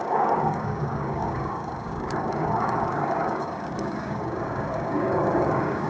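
Wind buffeting the camera microphone: a steady rough rushing that swells and eases.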